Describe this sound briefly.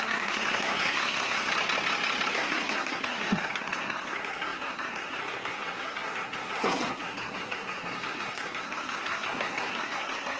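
1992 Ford F700 box truck's diesel engine idling steadily.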